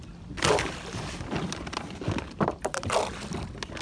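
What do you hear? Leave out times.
A baiting spoon being scooped and flung from a boat, spoonfuls of bait splashing onto the water. There are several sudden splashes and clatters.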